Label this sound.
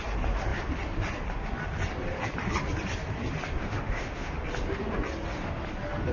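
footsteps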